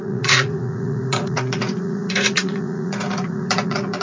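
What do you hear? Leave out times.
Irregular light metallic clicks and clinks as gas hob burner caps and parts are set down and seated back onto the burners of a stainless-steel hob.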